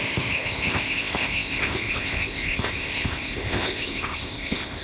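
Jungle insects calling in a steady pulsing chorus, high-pitched, with faint footsteps on a leaf-littered trail.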